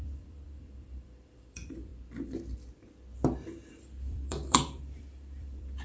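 Several faint clicks and taps of plastic building-brick pieces being handled and set down on a table, the sharpest a little past four and a half seconds in, over a low rumble.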